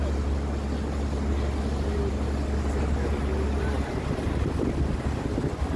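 Tour boat's engine running steadily as the boat cruises, a constant low hum, with the rush of wind and water over it.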